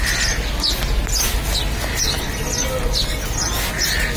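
Small birds chirping, short high chirps repeating over and over, over a steady low outdoor rumble. One sharp click comes a little over a second in.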